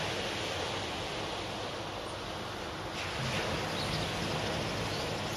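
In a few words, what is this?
surf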